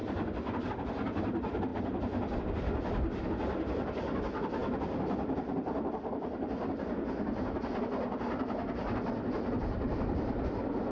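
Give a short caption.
Royal Scot class three-cylinder 4-6-0 steam locomotive 46115 working hard with a heavy passenger train, its exhaust and the running of the coaches heard as a steady, loud rumble mixed with wind buffeting the microphone.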